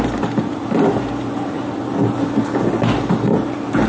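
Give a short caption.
Plastic spatula knocking and scraping against a stainless steel mixing bowl as sticky glue slime is stirred and stretched: irregular clicks and taps, some sharper than others, over a steady low hum.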